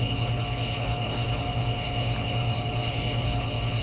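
Steady low electrical hum with a faint hiss and a few faint ticks, from a heater keeping an acid solution of dissolving processor pins at a hard boil in a glass coffee pot.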